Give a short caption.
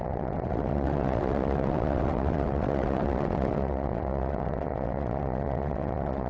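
Parajet Zenith paramotor's two-stroke engine and propeller running steadily in flight.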